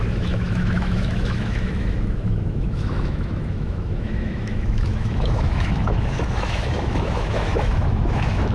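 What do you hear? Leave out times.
Wind buffeting the microphone over shallow bay water, with small splashes and water movement around the wader.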